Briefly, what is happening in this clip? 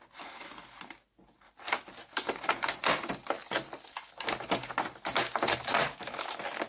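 Utility knife blade cutting and scraping through the cardboard backing of a plastic blister pack, with crinkling and tearing of the card and plastic.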